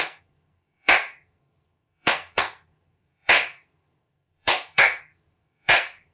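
One person's hand claps in a repeating rhythm: a quick double clap, then a single clap, with the pattern coming round about every two and a half seconds.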